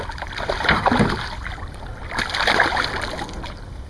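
Hooked largemouth bass thrashing and splashing at the water's surface beside the boat: a few sudden splashes, the loudest nearly three seconds in.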